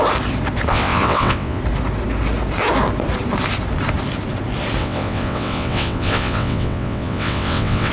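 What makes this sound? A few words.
plastic bag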